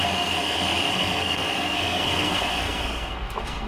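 Horizontal metal-cutting bandsaw running and cutting through a metal plate clamped in its vise, a steady grinding hum with a high whine. The cutting sound drops away about three seconds in.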